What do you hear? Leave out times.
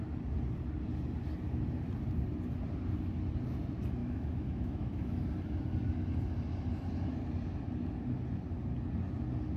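Steady low drone of a ship's engines, heard from on deck, with wind on the microphone.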